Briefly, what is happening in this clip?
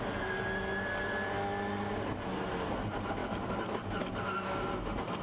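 Cabin sound of the Subaru-based Gobstopper II time-attack race car's turbocharged engine at speed, revs rising and falling through corners.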